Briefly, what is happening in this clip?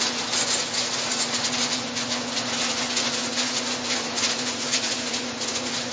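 Waste paperboard handling machinery running.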